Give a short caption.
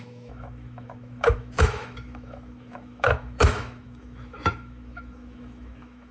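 Manual push-down vegetable chopper dicing hard raw carrot.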